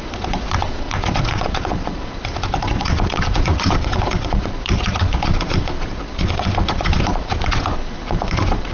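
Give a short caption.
Continuous fast typing on an XD75 keyboard in a bamboo case fitted with Aliaz silent switches: an unbroken stream of keystrokes with no pauses.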